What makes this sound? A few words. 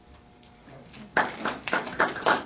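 applause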